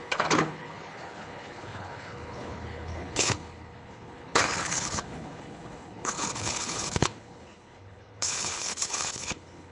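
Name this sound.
welding arc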